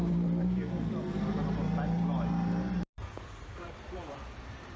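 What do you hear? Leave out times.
Race car engines running and revving loudly as cars pull away down a pit lane.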